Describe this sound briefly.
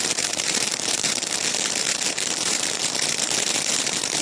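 Vivid Vibrations firework fountain spraying sparks.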